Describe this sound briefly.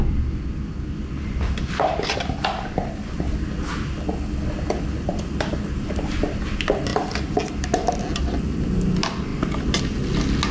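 Pizza batter cooking in an oiled nonstick skillet.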